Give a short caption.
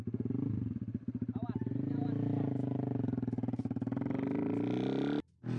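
Small racing motorcycle engine running steadily at idle.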